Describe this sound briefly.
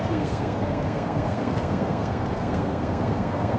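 Outdoor city ambience: a steady wash of distant voices and traffic hum, with a few short high chirps now and then. The background level jumps a couple of times as the shots change.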